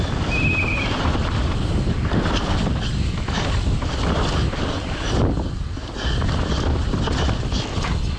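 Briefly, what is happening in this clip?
Wind rushing over the microphone of a downhill mountain bike at speed, with the bike knocking and rattling over rough ground.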